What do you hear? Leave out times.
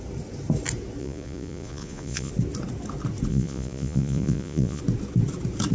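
Screwdriver turning a screw through a plastic security-camera mount into the wall: irregular small clicks and knocks.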